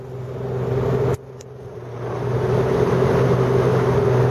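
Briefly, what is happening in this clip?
Hovercraft engine and propeller running steadily at speed, a constant loud drone at an even pitch.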